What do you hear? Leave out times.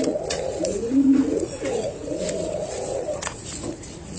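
Pigeon cooing.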